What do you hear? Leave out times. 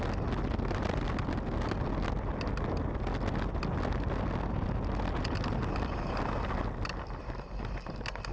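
Mountain bike ridden over a loose gravel track: tyres crunching and the bike rattling, a dense noise full of sharp clicks.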